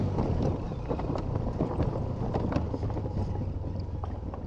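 Motorcycle engine running at low speed, with wind on the microphone and irregular clattering knocks as the wheels roll over the deck of a suspension bridge.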